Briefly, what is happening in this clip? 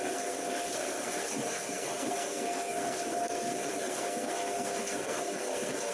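Tricity Bendix AW1053 washing machine on its pre-wash.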